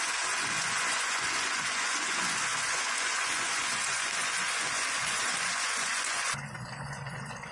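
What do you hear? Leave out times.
Ground beef and potato chunks frying in a pot: a steady sizzle with scattered knocks of a wooden spoon stirring.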